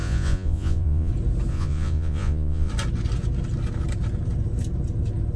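Steady low hum of a car heard from inside the cabin, with faint, scattered rustles and clicks of people handling fries and paper food packaging.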